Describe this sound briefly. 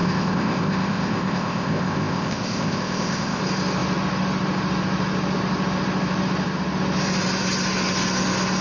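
A circular sawmill running: the power unit and big circular head saw turn over with a steady, constant hum.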